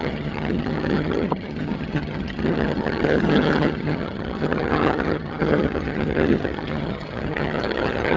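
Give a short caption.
Mountain bike rolling over a rough, stony trail: a steady rush of tyre noise with frequent knocks and rattles as the bike jolts over stones.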